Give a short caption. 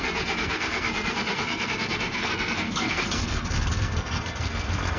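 Allis-Chalmers D19 tractor's six-cylinder engine starting up and running.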